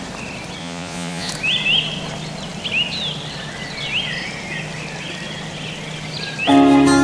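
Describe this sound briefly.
Forest stream rushing over rocks, a steady wash of water, with small birds chirping over it.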